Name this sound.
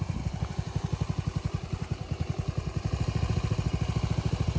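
go-kart engine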